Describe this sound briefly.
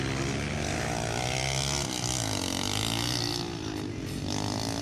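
Dirt bike engines revving on a mud track, pitch rising and falling repeatedly as the riders open and close the throttle. Voices can be heard underneath.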